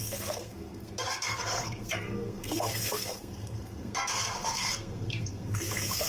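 Water poured from a glass into a steel saucepan of sugar, splashing in several short pours with brief pauses between them.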